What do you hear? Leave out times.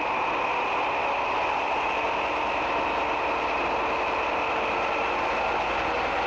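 Diesel engine of a DB diesel-hydraulic mainline locomotive running steadily at low revs, with a steady high whine over the engine note.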